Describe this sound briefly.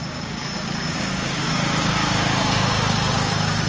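Steady high-pitched drone of insects.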